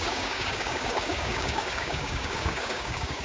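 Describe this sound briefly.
Shallow creek water pouring over a low drop through branches and a fallen steel bridge frame, a steady rushing splash.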